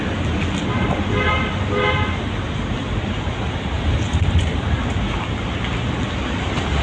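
Steady outdoor background noise, broken by two short, steady-pitched toots in quick succession about a second in, typical of a vehicle horn in the distance, and a single brief knock a few seconds later.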